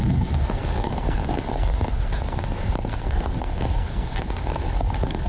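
Rain falling, with many close drops ticking irregularly over a steady low rumble of wind on the microphone.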